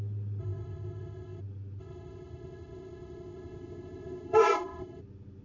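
Low steady drone of a car running, slowly fading, with one short car horn honk about four and a half seconds in.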